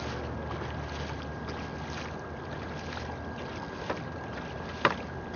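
Double-bladed paddles of a tandem kayak dipping and splashing in calm water, about two strokes a second. A sharp click sounds about five seconds in, with a weaker one a second earlier.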